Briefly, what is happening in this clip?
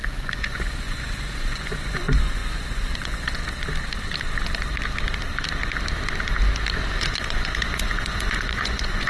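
Rain spattering on a camera mounted on a moving motorcycle, heard as many irregular sharp ticks over a steady hiss of wet tyres and wind on a rain-soaked road.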